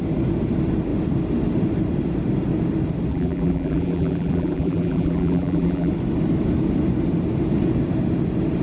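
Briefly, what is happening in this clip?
Steady cabin roar inside a Boeing 737-800 airliner on approach: the hum of its CFM56-7B jet engines mixed with airflow over the fuselage, heard from a window seat near the wing. The noise sits low, with a steady droning hum in it.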